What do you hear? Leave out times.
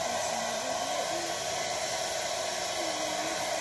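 Handheld hair dryer running steadily, blowing air over a small dog's fur.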